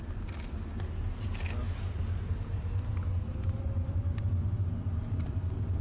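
Low, steady engine and road rumble heard inside a moving car's cabin, growing a little louder as the car picks up speed, with a few light clicks.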